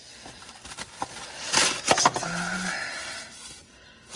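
Handling noises: a cluster of sharp knocks and clicks about one and a half seconds in, followed by a short scrape.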